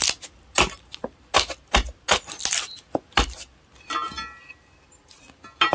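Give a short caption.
Sharp chopping strikes into a piece of paulownia wood while roughing out a spoon blank. A few single blows come first.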